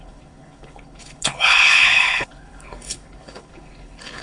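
Close-miked eating sounds of a man chewing boneless fried chicken: soft wet chewing and small mouth clicks. One loud burst of mouth noise comes about one and a half seconds in and lasts about a second.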